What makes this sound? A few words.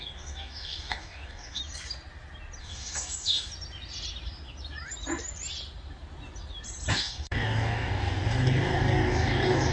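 bird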